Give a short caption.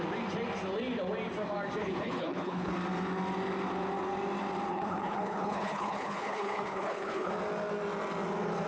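A field of four-cylinder pro-stock stock cars racing around a short oval track. Several engines sound at once, their pitch rising and falling over and over as cars accelerate, lift for the turns and pass by.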